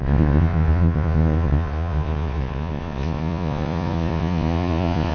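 Motorcycle engine running steadily while riding, with wind buffeting the microphone. The wind rumble is heavier for the first two seconds, then eases.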